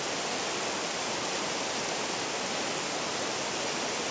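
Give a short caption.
A fast-flowing stream rushing over rocks: a steady, even rush of water.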